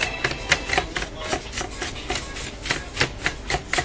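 A paintbrush scrubbing and flicking over the plastic paper-feed parts inside an HP LaserJet CP1025 colour laser printer: a quick, irregular series of short, scratchy strokes and light clicks.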